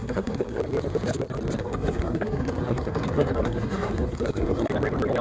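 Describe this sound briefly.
Steady car road and engine noise while driving, heard from inside the car's cabin.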